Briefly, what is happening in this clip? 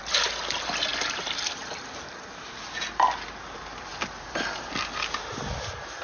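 Chicken broth being scooped from a large steel stockpot and poured into metal pots of dry dog food, with dribbling and splashing liquid and scattered sharp clinks of metal on metal.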